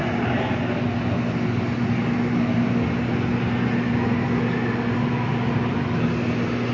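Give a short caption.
Steady hum and roar of a glassblowing studio's gas-fired furnaces and ventilation fans.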